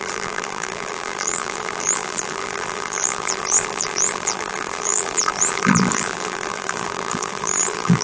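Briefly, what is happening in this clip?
Indo-Pacific bottlenose dolphins whistling underwater: many short, rising whistles in quick clusters, with a few sharp clicks, over a steady low hum.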